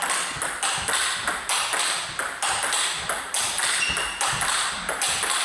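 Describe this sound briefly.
Fast table tennis rally.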